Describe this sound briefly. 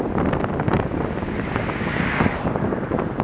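Wind buffeting the microphone of a moving vehicle.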